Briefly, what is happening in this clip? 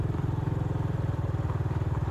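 A motorbike engine running as it rides along a rough dirt track.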